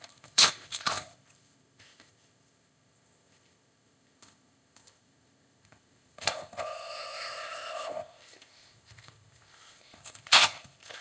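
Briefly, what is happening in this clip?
Rollo direct thermal label printer running a test print after its print head was cleaned.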